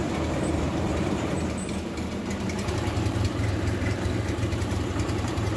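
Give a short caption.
John Deere 1520 tractor engine running with the PTO driving a Krone KR 125 round baler, whose rollers and chains turn with some squeaking, normal for a baler just started up. The engine note shifts a few times as the throttle is nudged.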